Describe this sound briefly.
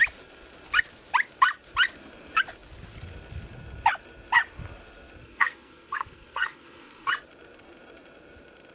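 Podenco Orito hounds yelping in short, high-pitched barks, about fifteen in irregular clusters with brief gaps between, as they work rabbits in scrub.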